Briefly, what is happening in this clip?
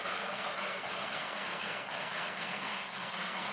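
Darjeeling Himalayan Railway B-class saddle-tank steam locomotive pulling away with a train. A hiss of steam comes first.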